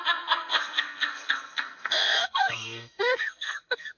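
A person laughing: a fast run of 'ha-ha' pulses, about five a second, then after a short breathy burst a string of separate, short, high-pitched laughs.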